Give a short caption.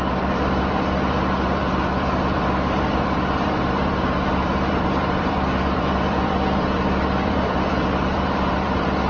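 Zetor 7011 tractor's four-cylinder diesel engine running at steady revs while the tractor drives along, heard from the driver's seat just behind the bonnet.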